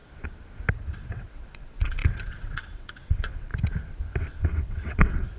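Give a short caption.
Paintball marker and gear being handled, with scattered clicks and knocks.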